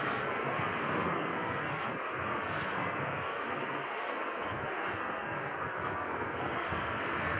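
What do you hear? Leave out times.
Surf breaking along a reef edge and washing across shallow water in a steady rush, with wind buffeting the microphone.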